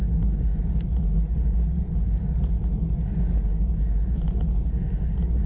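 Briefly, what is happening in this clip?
Steady low rumble of a bicycle riding up a rough gravel track, picked up by the camera mounted on the bike: tyre and frame vibration mixed with wind on the microphone.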